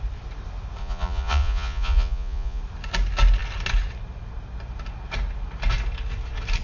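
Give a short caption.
Small screwdriver punching through skateboard griptape at the truck bolt holes: a series of irregular short clicks and scratches as the grit paper is pierced.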